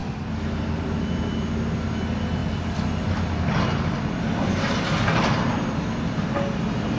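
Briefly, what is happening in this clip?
Diesel engine of heavy demolition machinery running steadily.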